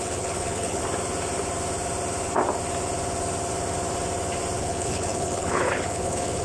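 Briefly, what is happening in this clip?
A few short plastic knocks and clunks.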